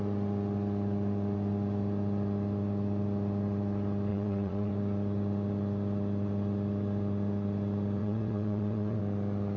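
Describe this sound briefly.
Shadow microlight's two-stroke engine and pusher propeller running steadily at one even pitch in flight.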